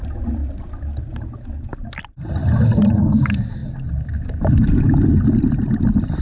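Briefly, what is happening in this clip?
Scuba diver breathing through a regulator underwater: a hiss on each breath in.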